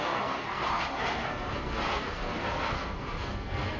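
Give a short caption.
Grumman F-14 Tomcat's jet engines roaring as it flies its display overhead, a dense rushing roar with a slowly sweeping, phasing tone.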